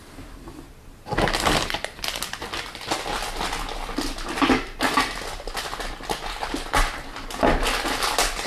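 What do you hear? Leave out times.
Clear plastic parts bags crinkling and rustling as they are handled and lifted out of a cardboard kit box, with the box shifted and a few sharp clicks. The rustling comes in bouts.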